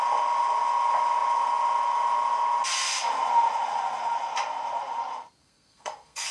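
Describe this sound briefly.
Model Class 25 diesel locomotive's DCC sound decoder, playing through an ESU passive radiator speaker: the engine idles with a steady whine and a fine rhythmic beat.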